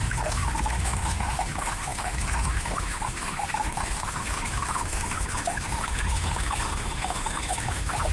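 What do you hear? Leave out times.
Water trickling and splashing steadily as a tiered clay-pot fountain pours into a garden pond.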